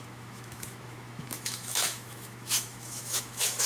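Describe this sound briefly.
Masking tape being pulled off the roll and wrapped around a wound transformer bobbin: a string of short crackling tears and handling clicks.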